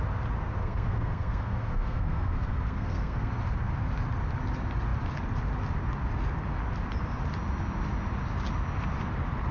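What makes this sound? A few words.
ambient noise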